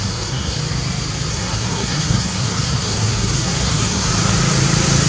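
A motor vehicle's engine running with a steady low hum that grows louder toward the end.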